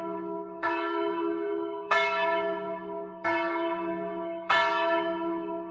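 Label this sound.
church bell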